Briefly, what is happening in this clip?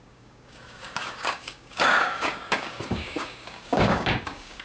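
Sneakers being handled: rustling and several dull thunks as a shoe is picked up, turned over and knocked about.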